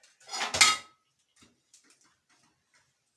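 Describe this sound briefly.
Metal cake pans knocking and clattering against the counter and each other as cakes are turned out.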